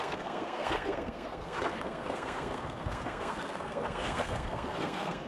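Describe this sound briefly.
Small waves washing and sloshing in shallow sea water right by the microphone, an even wash with irregular surges.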